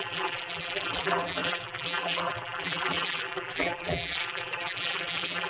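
Kitchen handling noise: dishes and glassware shifting and clinking, with two sharp knocks about three and a half seconds in, over a steady low hum.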